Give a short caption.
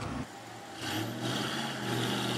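A Dodge Coronet's V8 accelerates away.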